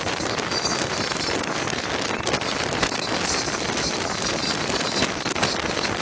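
Steady rush of wind on the microphone with the road noise of a moving car, heard from beside the car's side window.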